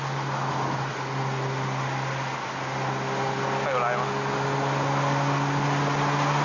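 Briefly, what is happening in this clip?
Honda City's 1.5-litre i-VTEC four-cylinder engine pulling under load, heard from inside the cabin over road noise.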